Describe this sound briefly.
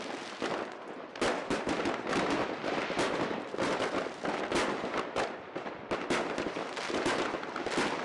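Many fireworks and firecrackers going off at once: a dense, unbroken barrage of bangs and crackling.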